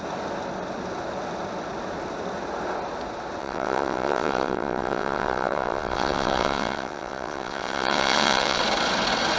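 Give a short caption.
Automatic car wash running: a steady rush of water spray and spinning brushes.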